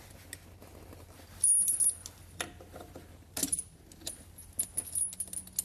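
Steel square-link tire chain clinking and jangling in several short bursts as it is handled and a cam tensioner on it is twisted tight. The loudest jangle comes about two seconds in.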